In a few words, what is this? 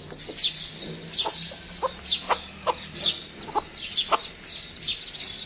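chicken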